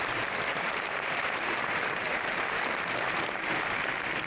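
Audience applauding: a steady, dense patter of many hands clapping in a hall.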